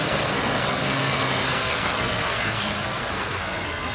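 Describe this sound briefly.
A diesel school bus running and driving down the street.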